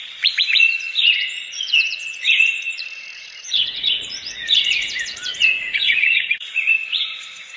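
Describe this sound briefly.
Birds chirping and singing: a busy run of short, high calls and quick trills.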